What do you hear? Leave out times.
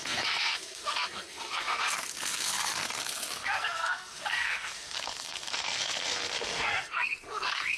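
Macaws giving repeated harsh, raspy squawks.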